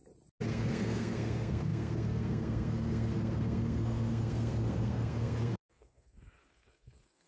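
A small aluminium boat's outboard motor running steadily under way, with water rush and wind on the microphone. It cuts in suddenly about half a second in and cuts off abruptly about five and a half seconds in, leaving only quiet outdoor background.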